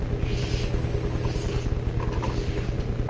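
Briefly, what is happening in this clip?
Long kangaroo-leather strands being handled and hung up: faint rustles early on.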